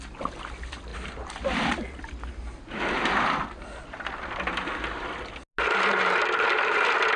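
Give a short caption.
Water sloshing and splashing as hands scrub duck eggs and snails in a shallow basin, with the shells clicking against one another.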